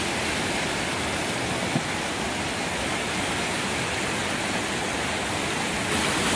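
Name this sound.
river rapids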